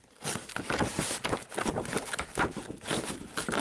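Plastic packaging being handled close to the microphone: a dense run of irregular rustles, clicks and scrapes starting about half a second in.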